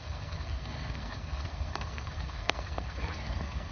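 Wet cast net being drawn in from a river by hand, water trickling and dripping from the mesh with a few sharp little drips and splashes, over a low rumble.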